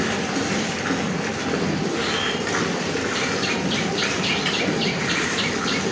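A cow being milked by hand: rhythmic squirts of milk hissing into a bucket that already holds frothy milk. The strokes come about three a second and are clearest in the second half.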